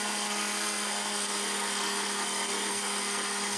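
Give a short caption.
Blendtec blender motor running steadily on high, its blades grinding dry wheat grain into flour in an Alterna jar.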